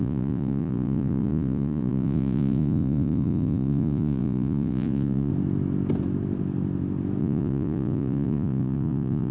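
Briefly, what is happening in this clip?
Kawasaki Ninja ZX-6R's 636 cc inline-four running through an Akrapovic exhaust while riding, held at a steady engine speed.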